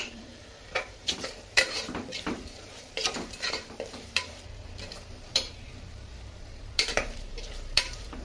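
A steel ladle scraping and clinking against the inside of a pressure cooker as a frying onion-tomato masala is stirred, in quick irregular strokes, over a steady sizzle of the masala frying in oil.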